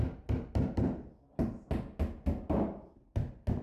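Claw hammer driving small nails through a thin back panel into the rebate of a chipboard cupboard: quick runs of sharp strikes, about four a second, with brief pauses between runs.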